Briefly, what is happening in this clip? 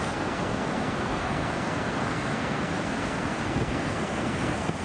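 Pacific surf breaking and washing up a sandy beach in a steady rush.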